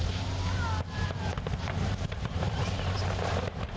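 Fireworks display: a rapid string of sharp bangs and crackles over a steady low rumble.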